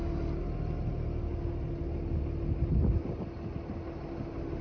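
Steady running drone of a tractor-driven KC Bruiser 1250 roller mill set-up, with a constant hum and a brief low rumble about three seconds in.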